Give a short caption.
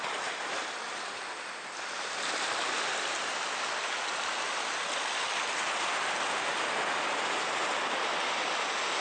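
Sea surf breaking and washing up a sandy beach.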